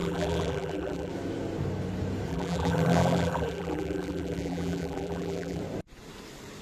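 A motor vehicle engine revving, its pitch rising and falling twice, loudest about halfway through. The sound breaks off suddenly for an instant about two-thirds of the way in.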